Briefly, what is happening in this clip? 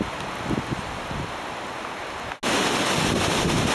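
Hurricane wind gusting through pine trees and buffeting the microphone.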